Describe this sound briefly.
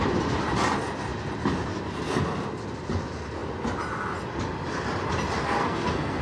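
Freight cars of a manifest train rolling past close by: a continuous rumble of steel wheels on rail, with a steady run of clicks and clacks as the wheel trucks pass over rail joints, and a faint thin wheel squeal at times.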